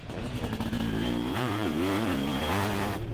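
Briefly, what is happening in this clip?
Sidecarcross outfit's motocross engine revving hard, its pitch repeatedly climbing and falling through throttle changes and gear shifts. The sound drops away sharply several times between passes.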